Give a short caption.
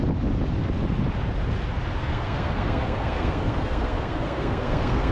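Whitewater rapids rushing steadily around a kayak, loud and close, with water and wind buffeting the camera's microphone.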